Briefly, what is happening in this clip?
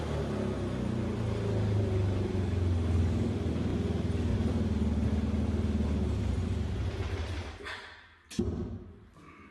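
BMW airhead flat-twin motorcycle engine running at idle with several throttle blips.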